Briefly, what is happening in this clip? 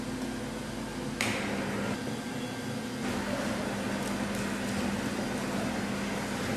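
Blower fan of a BS-F heat shrink tunnel packing machine running with a steady hum.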